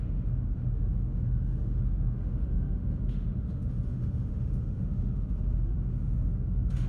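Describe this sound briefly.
Steady low drone of a car ferry's engines heard from inside the passenger cabin, with a few faint knocks.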